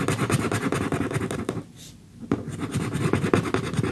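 Red marker scribbling rapidly back and forth on a paper worksheet, coloring in a shape, with a short pause about halfway through.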